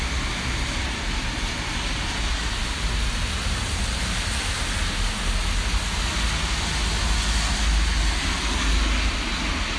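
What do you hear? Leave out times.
Heavy rain pouring down, a steady hiss of rain falling on wet surfaces.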